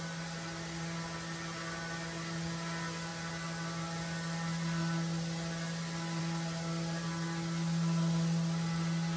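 Electric random orbital sander with a dust-extraction hose running on a hardwood slab: a steady motor hum with higher overtones, swelling louder about halfway through and again near the end.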